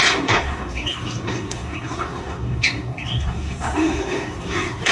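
Three-week-old European goldfinch chicks giving short squeaky begging chirps, with three short harsh bursts, the loudest near the end.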